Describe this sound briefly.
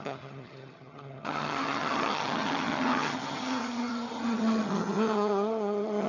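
Rally cars coming past one after another under hard acceleration. Each engine note climbs through the gears and drops on lift-off and downshifts, and the sound breaks off abruptly between cars.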